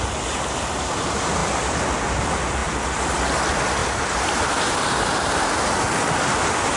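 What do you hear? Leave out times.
Small surf breaking and washing up a sandy beach, rising and falling with each wave.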